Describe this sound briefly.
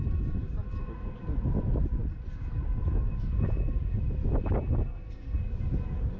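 Strong wind buffeting the microphone in gusts, with a steady hum of several held high tones underneath.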